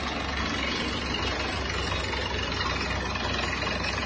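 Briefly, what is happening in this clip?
Tractor-mounted DTH drilling rig at work: its engine and air compressor run steadily while compressed air rushes up the borehole, blasting out rock dust and cuttings as the hole is drilled.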